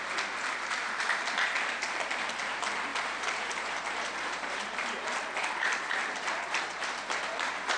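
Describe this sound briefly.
Audience applauding steadily.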